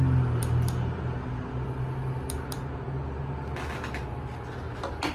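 Hampton Bay Hawkspur ceiling fan running: a steady low motor hum with the rush of air from the spinning blades. A few light clicks sound, and a sharper click about four and a half seconds in.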